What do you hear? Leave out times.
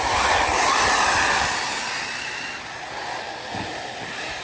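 Arrma Typhon 6S brushless electric RC buggies racing on a dirt track: motor and drivetrain whine mixed with tyre noise.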